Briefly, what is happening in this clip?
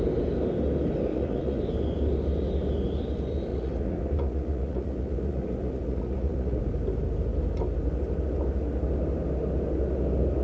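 A steady low rumble fills the whole stretch.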